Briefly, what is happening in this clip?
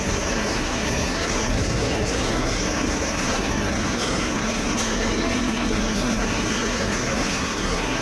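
Hydraulic cardboard baler line running steadily.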